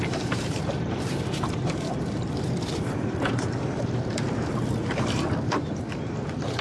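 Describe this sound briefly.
A small river boat's engine running steadily as the boat moves, with a few scattered knocks.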